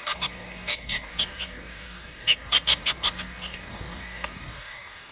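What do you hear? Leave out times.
Harig Super 612 surface grinder's wheel making light finishing contact on a cold chisel's cutting edge.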